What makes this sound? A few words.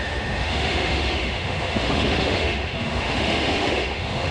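passenger train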